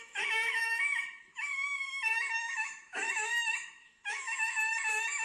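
A puppy crying out in a string of about five long, high-pitched yelps, each lasting nearly a second with short breaks between them. It is in distress at being given an injection.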